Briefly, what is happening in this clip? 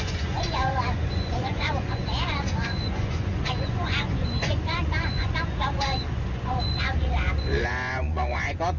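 Busy road traffic, mostly motorbikes, giving a steady low rumble.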